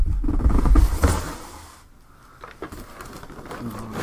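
A large cardboard retail box being lifted out of a shipping carton and handled: a heavy low bump and scraping for about a second and a half, then softer cardboard rustling that dies away by the middle.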